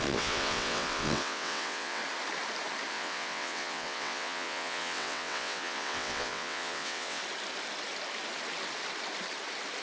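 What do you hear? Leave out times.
River water flowing over rocks: a steady, even rush that does not change.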